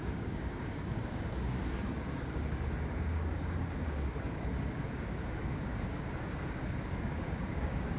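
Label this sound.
bus engine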